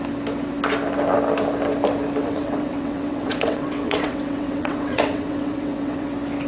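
Hairless cat playing at a plastic ball-track toy with a cardboard scratch-pad centre: irregular sharp clicks and taps of paws and ball against the plastic, with a brief scratchy rustle on the cardboard about half a second in.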